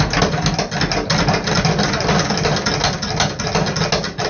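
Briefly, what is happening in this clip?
Ceiling fan running badly out of balance, with all three blades on one side.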